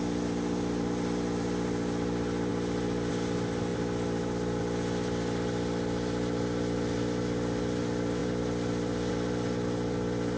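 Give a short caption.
Engine-driven crop thresher mounted on a three-wheeler, running at a steady speed with its threshing drum and blower turning as it works a crop.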